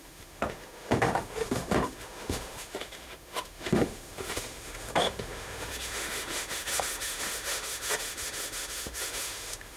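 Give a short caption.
Paper rustling and a few handling knocks.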